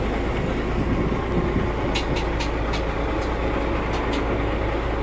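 Fishing trawler's engine running steadily, heard on deck, with a scattering of light clicks and knocks about halfway through.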